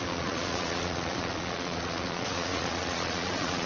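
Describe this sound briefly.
Steady rushing water, an even hiss with no pitch to it.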